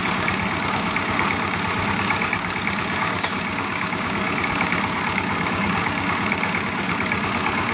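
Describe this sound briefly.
Small battery-powered DC motor of a homemade toy cultivator running steadily, a buzzing whir with a fast, even pulse as it drives the wheels through the soil.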